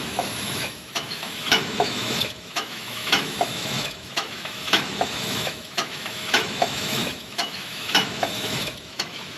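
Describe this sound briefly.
MB-S60 paper noodle box forming machine running, forming paper boxes: a continuous run of quick mechanical clacks and knocks over a steady hiss.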